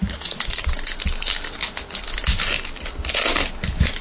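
A Panini Select trading-card pack's foil wrapper being torn open and crinkled by hand: a run of crackles, with louder rips about two and a half and three and a half seconds in.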